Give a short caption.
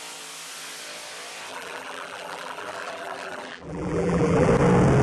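Supercharged Hemi funny car engine, first heard from trackside as a faint running note under a steady hiss.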